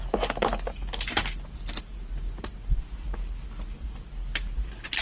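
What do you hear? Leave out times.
Handling noise from multimeters and their test leads being moved on a rubber bench mat: scattered clicks and brief rustles.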